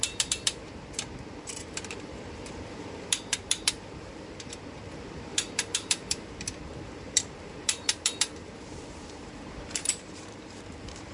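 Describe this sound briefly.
Socket wrench ratcheting in several short runs of quick clicks, tightening and torquing the bolts of a 2AR-FE engine's balance shaft assembly, over a steady background hum.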